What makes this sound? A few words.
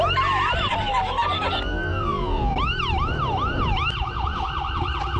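siren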